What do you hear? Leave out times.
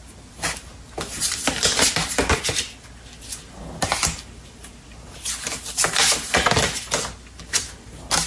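Tarot cards being handled and shuffled on a cloth-covered table: faint, irregular rustles and flicks of card stock.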